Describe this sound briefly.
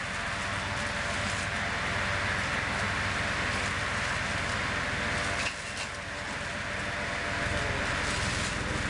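Tractor engine running steadily while a tractor-mounted B.M.V. FL200P pruning cutter bar trims apple trees, with a dense stream of sharp snapping clicks as branches and twigs are cut.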